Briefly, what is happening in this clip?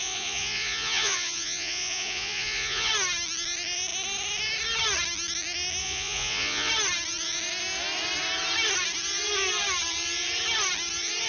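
Several control-line team-racing model aircraft engines (2.5 cc two-stroke diesels) whining as the models fly round the circle, the pitch rising and falling again and again as each model passes.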